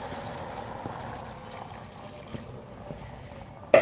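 Water poured from a glass into a clay pot of chopped mustard greens, a steady splashing trickle that fades out after about three seconds. A brief loud sound follows near the end.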